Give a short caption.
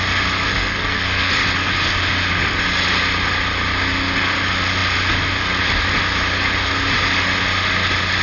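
A Stabicraft aluminium boat running under outboard power through rough surf: a steady engine drone under rushing water, spray and wind buffeting the microphone.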